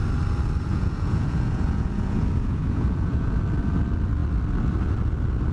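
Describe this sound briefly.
Wind rushing over the camera microphone on a moving motorcycle, with the Yamaha FZ-09's three-cylinder engine running underneath.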